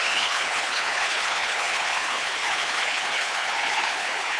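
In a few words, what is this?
crowd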